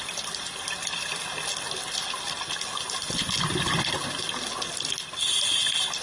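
Underwater ambience through a camera housing: a steady crackle of small clicks, with a burst of low bubbling about three seconds in and a short hiss near the end.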